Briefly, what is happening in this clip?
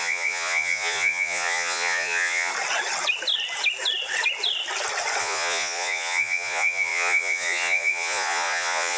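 Many birds chirping and twittering without pause, over a steady hiss of outdoor nature ambience.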